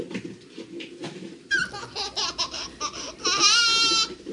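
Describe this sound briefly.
A young child's voice.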